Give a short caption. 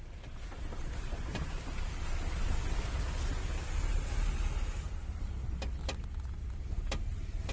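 Vehicle engine and tyre noise heard from inside the cabin while driving on a wet dirt track: a steady low rumble with scattered clicks and knocks from the bumpy ground.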